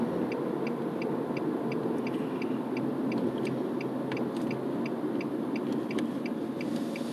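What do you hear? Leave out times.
Steady car road and engine noise heard from inside the cabin while driving.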